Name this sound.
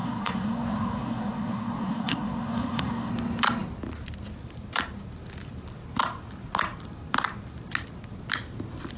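slime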